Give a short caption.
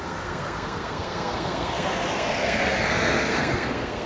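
A vehicle passing by.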